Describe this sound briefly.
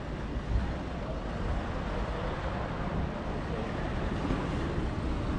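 City street traffic: cars and other vehicles going by, with a steady low rumble.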